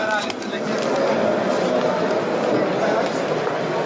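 Crowd chatter: many people talking at once, with no single voice clear.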